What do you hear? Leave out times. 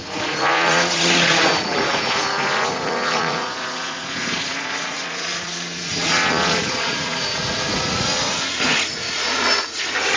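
Align T-Rex 600E Pro DFC electric RC helicopter in flight, its main rotor spinning at about a 2600 rpm head speed over the high whine of the electric motor. The pitch and loudness rise and fall over and over as the helicopter passes and manoeuvres.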